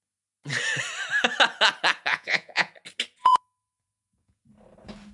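A burst of laughter with a quick, even ha-ha rhythm, cut off by a short 1 kHz censor bleep. Near the end comes a quieter low scuffling thump as a person falls over.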